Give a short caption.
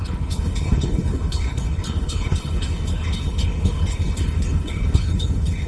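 Diesel locomotive and rail cars rumbling along the track with wheel clatter.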